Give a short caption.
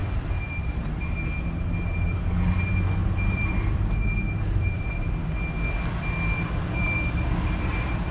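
A vehicle's reversing alarm beeping steadily on one high pitch, with a truck engine running underneath.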